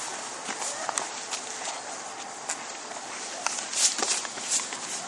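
Footsteps and scuffs on pavement, with scattered light clicks and knocks.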